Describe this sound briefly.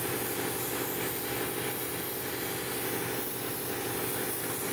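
Compressed-air paint spray gun hissing steadily as it sprays paint onto a plastic bumper cover.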